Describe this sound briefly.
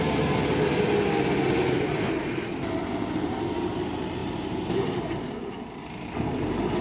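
Mahindra G75 motor grader's diesel engine running under load while grading a dirt road, its pitch wavering a little.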